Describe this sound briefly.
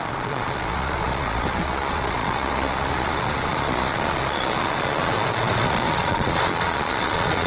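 Single-car KiHa 40 diesel railcar moving off along the platform and passing close by.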